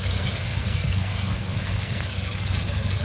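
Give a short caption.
Steady low rumble under a background hiss, like outdoor ambience with distant traffic.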